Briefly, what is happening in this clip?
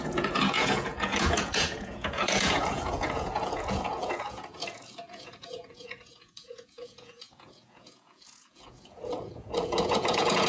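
A plastic ball rolling and clattering down a plastic block-built marble run: a running rumble with many small clicks as it goes through the chutes, broken by three louder rattling spells as it drops down stair-step sections and swirls in the funnels.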